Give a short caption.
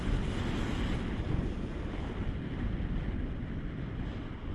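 Wind rushing over an action camera's microphone on a selfie stick, from the airflow of a tandem paraglider in flight: a loud, steady rush with small gusts.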